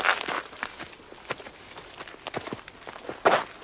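Footsteps of someone walking through a cave: a handful of irregular steps, the loudest about three and a half seconds in.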